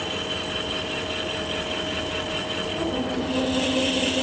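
Ajax AJCBM800 CNC bed milling machine running a program: a steady machine whine with several held tones from the spindle and axis drives. Its tone changes and it grows slightly louder about three seconds in.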